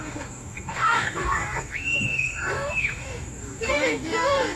Wilshire Park, Gainesville, GA USA - The Playground
Children playing at a city park playground. Some cars occasionally drifting past.
7 August, 19:50